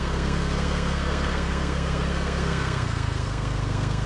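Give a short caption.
Motorbike engine running steadily with a low hum.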